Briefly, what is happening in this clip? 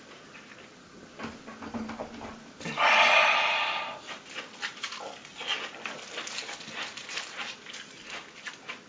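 Frozen sports-drink ice balls being chewed and crunched in the mouth, with irregular crisp crunches.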